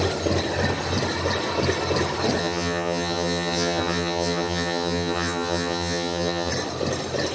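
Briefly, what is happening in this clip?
Powwow drum beaten in a steady, even rhythm for the dancing, with the drum group's singing over it.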